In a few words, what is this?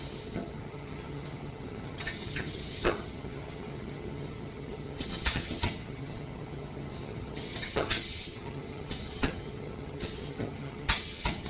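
bonding machine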